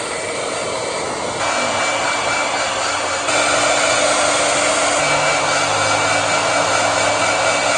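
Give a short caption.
Handheld hair dryer blowing steadily, with a thin high whine over the rush of air; its loudness steps abruptly down and back up a few times.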